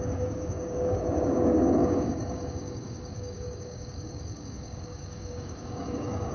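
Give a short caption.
Insects trilling steadily in a fast pulsing chirr, over a faint steady hum.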